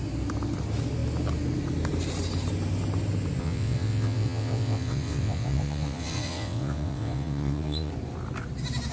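A few faint, short farm-animal calls over a steady low hum.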